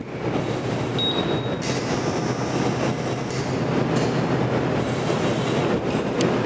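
Steady, loud machinery noise with a low hum, with a brief high tone about a second in.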